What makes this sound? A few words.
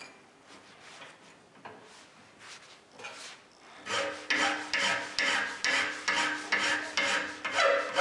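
metal file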